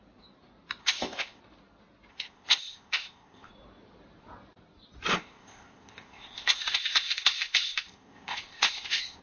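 Sharp plastic clicks and snaps from a toy plastic revolver being worked and fired: single snaps spread through the first half, then a quick run of clicks about six and a half seconds in and a few more near the end as the cylinder is swung open.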